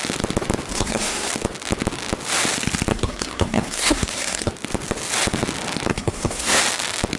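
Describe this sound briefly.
Aerial fireworks display.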